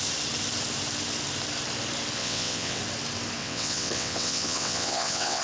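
Tomato-onion masala sizzling in a metal kadhai. About three and a half seconds in, a spoon starts stirring and scraping through it, and the sizzle grows louder as the ground spices are fried in.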